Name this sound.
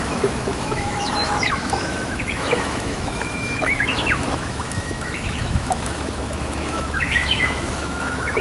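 songbird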